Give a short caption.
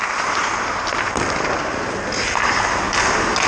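Ice skate blades scraping and hissing on rink ice, with several sharp clacks of hockey sticks and pucks spread through it.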